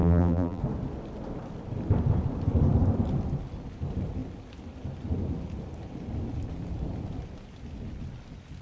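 A clap of thunder followed by a deep rolling rumble that swells again about two seconds in and slowly dies away.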